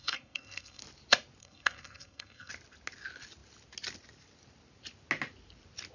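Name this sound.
slime container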